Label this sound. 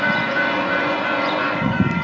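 crossing bell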